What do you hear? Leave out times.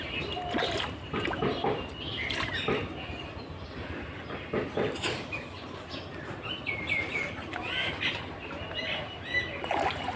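Small birds chirping and trilling in short repeated runs over faint outdoor ambience, with a few brief sharp sounds scattered through.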